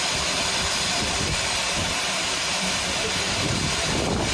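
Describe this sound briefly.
Steady hiss of steam escaping around the cylinders and front end of British Railways Standard Class 2 2-6-0 locomotive No. 78018 as it stands in steam.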